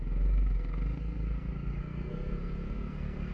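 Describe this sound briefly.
KTM quad's single-cylinder engine running under way, its revs rising and falling with the throttle.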